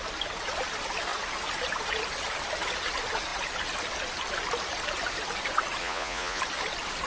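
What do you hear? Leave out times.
Stream water babbling steadily: an even rush of running water flecked with many small splashes and trickles.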